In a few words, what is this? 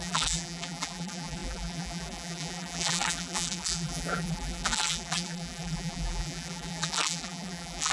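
Rubik's cube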